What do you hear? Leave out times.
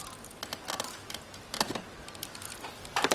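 Steel tire levers clinking, knocking and scraping against the spoked rear wheel rim of a Suzuki Djebel 250XC motorcycle as the tire bead is pried over it, in irregular clicks and knocks.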